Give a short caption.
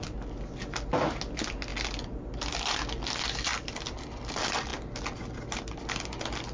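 Trading card box and pack wrapper torn open by hand: irregular crinkling and tearing.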